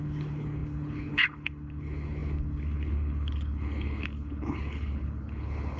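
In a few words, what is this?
hum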